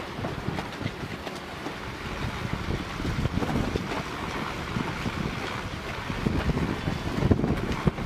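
Wind buffeting the microphone, an uneven low rumble that swells and fades in gusts.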